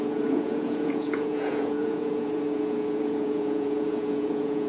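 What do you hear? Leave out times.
A steady two-tone hum in a small room.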